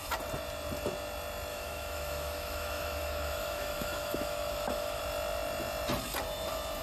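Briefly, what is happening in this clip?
Electric log splitter's 240V motor and hydraulic pump running with a steady whine.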